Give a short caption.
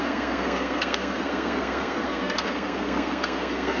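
Forestry harvester running under load as its head works a tree.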